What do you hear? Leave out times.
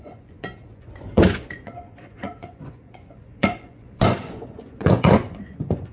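Hammer striking a cold chisel set against the old bearing on a Chrysler 8 3/4 drive axle shaft to break it off: an uneven string of sharp metal clinks, some in quick pairs, each with a short ring.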